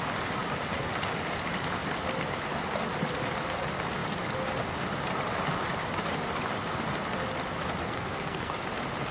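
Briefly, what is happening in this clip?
Steady rain falling on parked cars: a constant hiss with scattered sharp drop hits.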